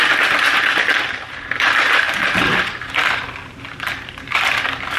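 Plastic shaker bottle being shaken hard to mix a pre-workout drink, the liquid sloshing inside in about four bursts with short pauses between them.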